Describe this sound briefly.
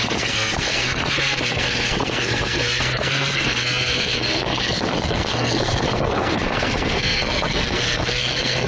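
A small gasoline engine runs continuously while cutting the sea ice for a channel, its pitch wavering with the load, over a steady low hum.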